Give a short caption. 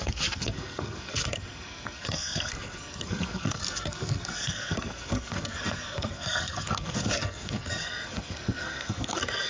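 Close handling noise: irregular rustling with many small clicks and knocks, as of clothing and gear rubbing against the microphone. A short pitched sound.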